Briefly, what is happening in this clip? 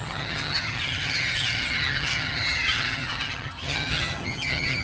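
A flock of wild amazon parrots squawking and screeching, many harsh calls overlapping without pause.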